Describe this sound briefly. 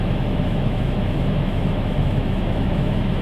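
Strong wind buffeting the camera microphone in a driving snowstorm: a loud, steady, low rumble.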